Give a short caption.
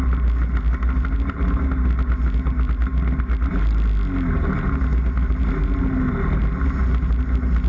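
Polaris snowmobile engine running loud and close throughout.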